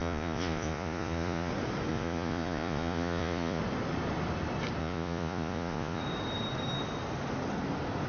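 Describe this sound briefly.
Steady city street traffic noise.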